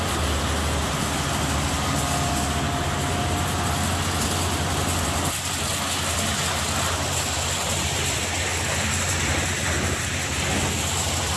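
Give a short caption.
Small oil rig's engine running steadily, a deep continuous drone.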